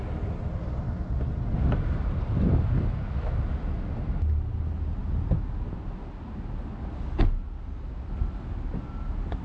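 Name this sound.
car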